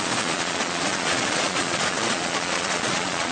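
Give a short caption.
Whitewater rapids rushing steadily, a dense, loud hiss of churning river water.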